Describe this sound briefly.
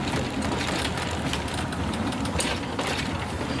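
Narrow-gauge train running along the track, a steady low rumble from the wheels with occasional sharp clicks and knocks from the rails.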